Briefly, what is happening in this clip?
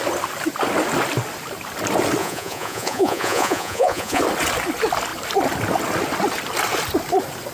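Water splashing and sloshing in irregular bursts, with short plops and trickles.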